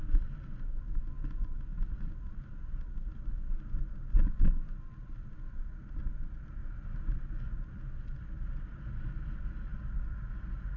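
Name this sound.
bicycle ride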